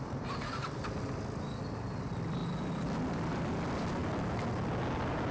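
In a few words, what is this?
wind noise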